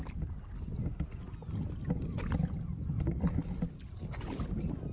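Wind rumbling on the microphone, with irregular splashes of shallow seawater as someone wades through it.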